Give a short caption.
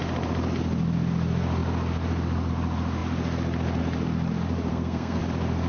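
A boat's inboard engine running steadily under way, an even low drone.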